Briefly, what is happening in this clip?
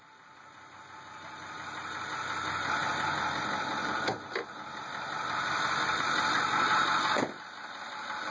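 Ford F-250 Power Stroke V8 turbodiesel idling steadily.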